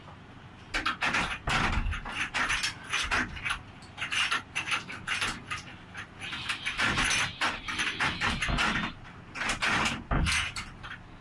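A cat paws at the handle of a wooden door, rattling it in an irregular run of sharp clicks and knocks that lasts about ten seconds.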